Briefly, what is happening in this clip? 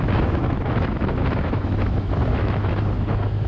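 Honda Click 125i scooter's single-cylinder engine running steadily while being ridden, a constant low hum, with wind rushing and buffeting over the camera microphone in uneven gusts.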